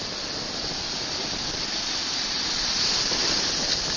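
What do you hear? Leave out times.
Rough ocean surf breaking and foaming up the sand, loud and continuous, with wind buffeting the microphone.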